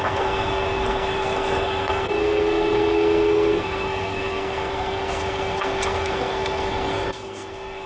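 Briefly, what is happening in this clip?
3D printer humming steadily from its fans and stepper motors.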